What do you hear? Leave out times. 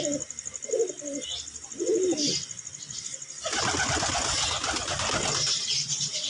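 Domestic pigeons cooing in short low calls.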